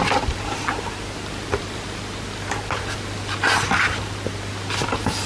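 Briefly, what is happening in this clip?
Glossy pages of a CD album's photobook being turned by hand: several short paper rustles and flicks.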